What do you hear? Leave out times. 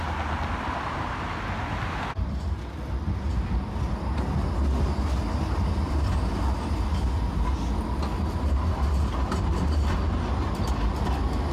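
Low, heavy rumble of a large vehicle passing close by.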